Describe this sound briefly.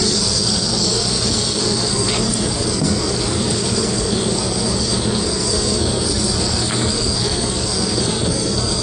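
Honey bees buzzing steadily over an open hive.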